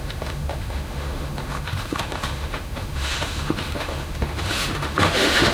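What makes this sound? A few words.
plastic sheet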